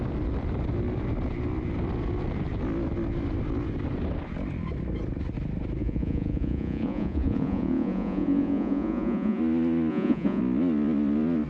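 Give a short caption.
Small off-road engines revving, the pitch climbing and dropping over and over with throttle changes.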